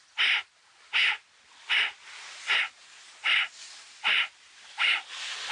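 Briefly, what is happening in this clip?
Kapalbhati pranayama breathing.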